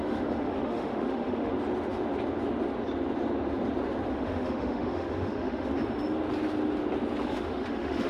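Cabin noise of a LiAZ 6213.65 articulated city bus under way: a steady drone of engine, drivetrain and road, with a low hum that fades in and out.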